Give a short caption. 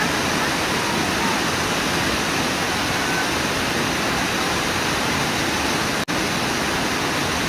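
Steady rushing of Brooks Falls and the river pouring over the waterfall's lip, with a few momentary dropouts.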